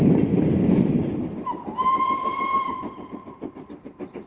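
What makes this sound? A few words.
steam locomotive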